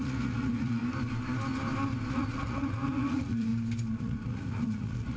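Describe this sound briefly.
Rally car engine heard from inside the cabin, its note climbing and dropping again and again as the car accelerates and eases off through the stage, over a constant low drone.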